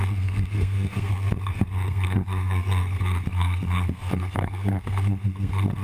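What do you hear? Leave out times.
Engine of a small winged dirt-track sprint car heard onboard at race speed: a loud, steady drone that barely changes pitch, with frequent short crackles over it.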